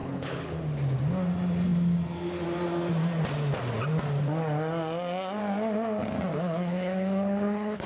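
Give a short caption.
Ford Escort RS Cosworth rally car's turbocharged four-cylinder engine revving hard through a bend, its pitch rising and falling with throttle and gear changes as it approaches and pulls away.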